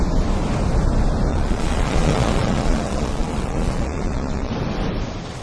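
Ocean surf: a steady rush of breaking waves that fades away near the end.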